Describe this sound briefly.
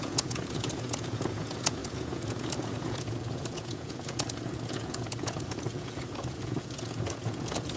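Typing on a laptop keyboard: quick, irregular soft key clicks in runs, with brief pauses between bursts.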